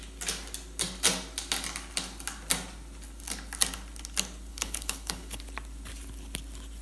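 Irregular light taps and clicks of a ragdoll kitten's paws and claws batting and catching on a cat condo's sisal-wrapped post and carpeted platform, over a steady low hum.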